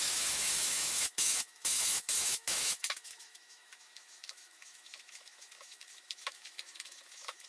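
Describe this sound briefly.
Compressed-air spray gun with a glass cup spraying glue onto a foam seat base, hissing in bursts.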